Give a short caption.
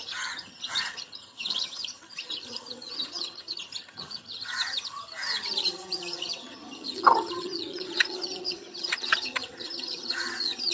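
A hen clucking among her chicks. The chicks peep constantly in thin, high cheeps, and a few short, sharp calls stand out above them. Faint taps come from beaks pecking at feed on a tiled floor.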